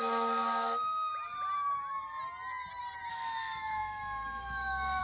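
Fire engine sirens: a held horn blast cuts off about half a second in, then a siren winds slowly down in pitch, with other sirens wavering over it. A low engine rumble from the fire trucks builds from about halfway.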